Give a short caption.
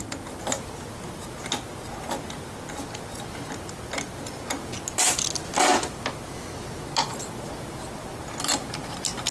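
Scattered clicks and clacks of a sharpening jig's blade holder being loosened and reset by hand to fit a blade.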